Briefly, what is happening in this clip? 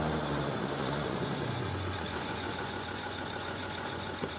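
A large diesel bus engine running, its pitch falling and rising several times as it revs.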